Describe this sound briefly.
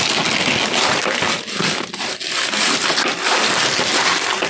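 Plastic courier mailer crinkling as it is cut open with scissors and handled.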